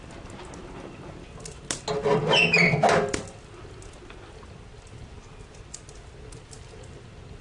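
Rusty metal oven door and its latch being worked: a click about one and a half seconds in, then a second or so of metal clanking and scraping with a short squeak, as the pan goes into the oven.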